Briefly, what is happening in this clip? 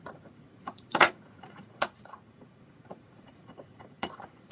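Irregular metallic clicks, scrapes and sharp knocks as a metal pick digs the old epoxy filler out of the eye of a loose claw hammer head, the handle working loose in it.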